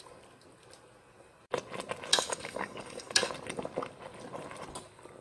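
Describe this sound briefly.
A cooking utensil knocking and scraping against a stainless steel pot as napa cabbage outer leaves are turned over in the water.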